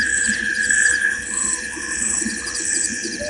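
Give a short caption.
Night-time chorus of insects.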